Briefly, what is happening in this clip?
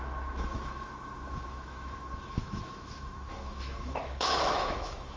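Steady low hum with a faint high whine.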